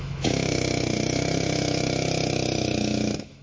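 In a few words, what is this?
air hammer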